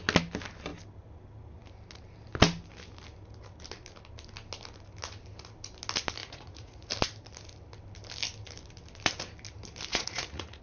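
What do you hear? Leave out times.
Crinkling and rustling of a mail package's wrapping and plastic sleeves being handled, broken by sharp clicks.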